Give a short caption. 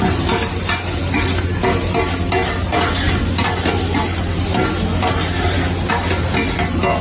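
Meat and vegetables sizzling on a flat griddle, with metal spatulas scraping and clacking against the plate many times as they are stir-fried.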